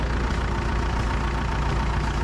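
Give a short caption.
Old tractor engine running steadily.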